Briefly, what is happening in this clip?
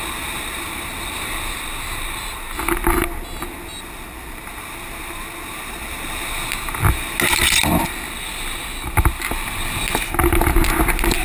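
Wind rushing over an action camera's microphone in paraglider flight.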